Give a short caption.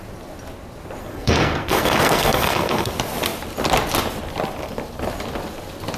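Potting mix being added to a planter box from a plastic bag.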